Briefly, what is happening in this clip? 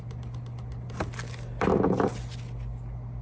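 A drill bit twisted by hand into the plastic edge of a lower fairing to start a hole gives faint, rapid scraping ticks, over a steady low hum.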